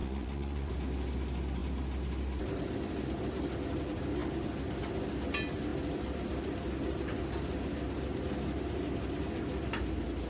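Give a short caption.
Combine harvester's diesel engine running steadily after repair.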